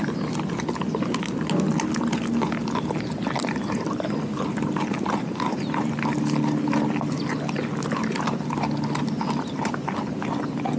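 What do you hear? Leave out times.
Doberman chewing a raw pig ear up close: wet gnawing with many irregular sharp clicks and crunches of teeth on cartilage.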